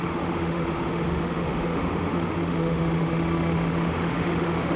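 Caterpillar 6015B hydraulic mining excavator's diesel engine running under load with a steady drone while the machine digs and swings its loaded bucket.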